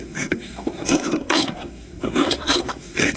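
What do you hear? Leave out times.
LEGO minifigures and plastic plant pieces being moved by hand and set down on a wooden tabletop: irregular clicks, taps and scrapes of plastic on wood.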